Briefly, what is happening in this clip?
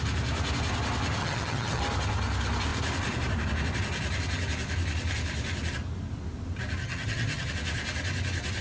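A 2B graphite pencil shading on drawing paper: the lead rubs back and forth across the paper in continuous short strokes, faintly, swelling a little louder now and then.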